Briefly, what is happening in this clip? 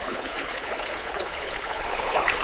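River current rushing steadily, a fast-flowing stream of water.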